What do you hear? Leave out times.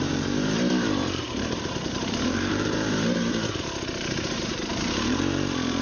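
Two-stroke dirt bike engine under way at low speed, its revs rising and falling several times as the throttle is worked.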